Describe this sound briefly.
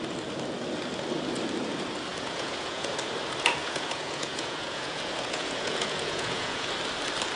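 Model freight train running on sectional track laid directly on the floor: a steady rattling hiss of metal wheels on rails with many small clicks at the rail joints.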